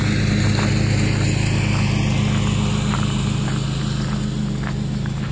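A steady low mechanical hum, with a few faint clicks or taps over it.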